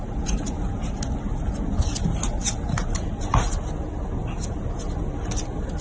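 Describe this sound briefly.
A small dog and a cat scuffling on a wooden floor: scattered light clicks and scrapes of paws and claws.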